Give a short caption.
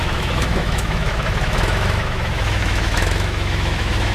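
Old John Deere tractor's diesel engine running steadily while pulling a skim plough through stubble.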